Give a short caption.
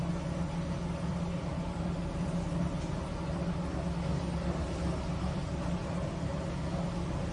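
The ferry's MWM diesel engine running steadily, heard inside the wheelhouse as a constant low hum.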